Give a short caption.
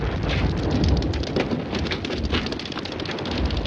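Battle noise from a war film's soundtrack.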